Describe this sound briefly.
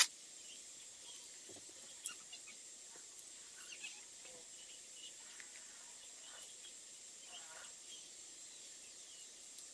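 Scattered sharp clicks and clacks of LEGO Technic plastic parts being pulled apart and set down, over a faint steady hiss.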